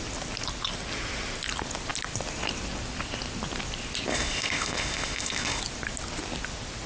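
Close-miked chewing of chocolate, picked up by an earphone microphone held at the lips: scattered sharp, wet mouth clicks and smacks over a faint hiss.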